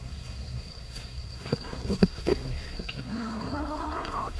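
A few short knocks, then an animal's call that rises in pitch for about a second.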